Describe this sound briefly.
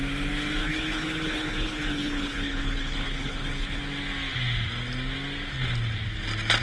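Snowmobile engine running under the rider, its pitch rising and falling several times as the throttle is opened and eased off, over a steady hiss from the track and wind.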